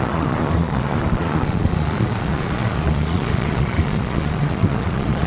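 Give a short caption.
Steady engine and road noise from moving through city traffic among motorbikes and cars.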